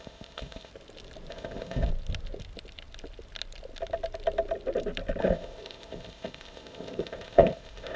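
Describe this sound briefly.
Underwater sound heard through a GoPro Hero3+ waterproof housing while swimming: muffled water sloshing and gurgling, with several louder gurgling surges and scattered faint clicks.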